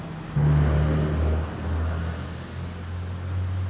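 A motor vehicle engine running nearby: a low, steady hum that turns suddenly louder about half a second in, then eases back.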